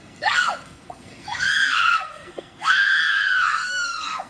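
A girl screaming in a high pitch: two short screams, then a long held scream lasting about a second and a half.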